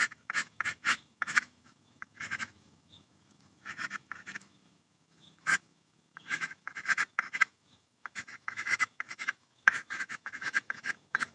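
Chalk writing on a blackboard: faint, quick runs of short scratching strokes with brief pauses between them, as small circuit symbols and labels are drawn.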